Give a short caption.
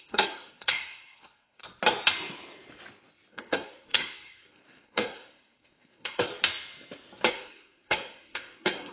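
Irregular metallic clinks and knocks, in quick clusters, from steel bale-trailer frame parts and hardware being handled and fitted together by hand.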